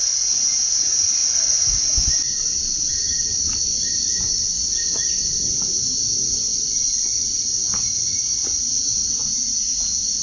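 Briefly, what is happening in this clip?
Insect chorus in forest: a steady, high-pitched drone, with a few faint short chirps scattered through it.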